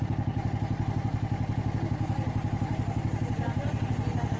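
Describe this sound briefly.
Yamaha Mio Soulty scooter's single-cylinder four-stroke engine idling with a steady, rapid, even pulse. The carburettor's air-fuel mixture screw is being turned out little by little to find the highest idle speed.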